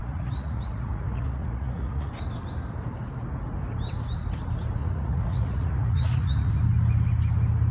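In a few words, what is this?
bird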